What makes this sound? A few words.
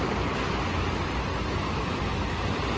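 sea waves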